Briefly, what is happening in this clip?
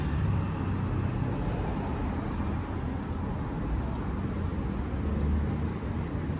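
Steady road traffic on a busy city avenue: a continuous wash of passing cars and engine rumble.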